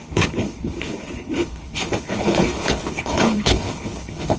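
Hands handling and opening a cardboard toy box and its packaging: scattered rustling and small clicks and taps, with one sharper tap about three-quarters of the way through.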